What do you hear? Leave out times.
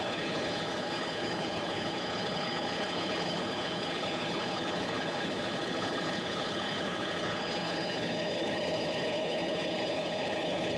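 Helicopter in flight heard from inside its cabin: a loud, steady mix of engine and rotor noise with a high whine of several steady tones over it.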